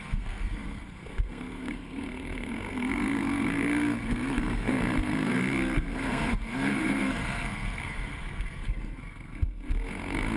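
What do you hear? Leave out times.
TM MX450Fi single-cylinder four-stroke motocross engine revving hard and backing off again and again as it is ridden at race pace, heard from the bike itself.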